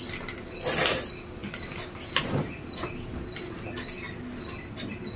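A kurti's fabric rustling as it is unfolded and shaken out, with a brief swish about a second in and a soft knock a little later. A faint high-pitched chirp repeats steadily throughout.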